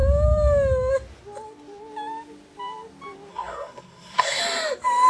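A woman crying theatrically: one long high wail, then a string of short whimpering sobs, and a breathy sobbing wail near the end.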